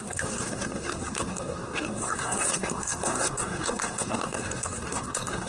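Crisp deep-fried samosa pastry cracking and crunching, close to the microphone, as samosas are broken open and eaten. It comes as many sharp, irregular crackles, sped up to double speed.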